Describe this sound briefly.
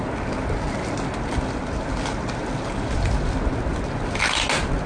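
Clear plastic bag crinkling as hands handle and unwrap a small item.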